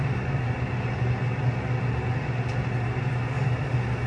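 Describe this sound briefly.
A steady low mechanical hum with an even hiss, as from a motor or fan running continuously, holding the same level throughout.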